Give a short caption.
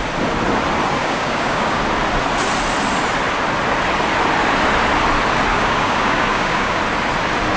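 Road traffic on a city street: a steady wash of passing vehicles.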